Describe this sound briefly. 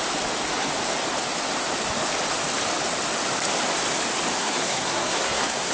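Fast mountain river current rushing over riffles and rocks, a steady even rush of water.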